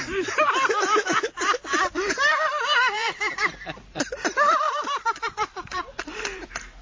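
A man in a fit of laughter, laughing in a fast run of short, high-pitched bursts, with a brief lull a little past the middle.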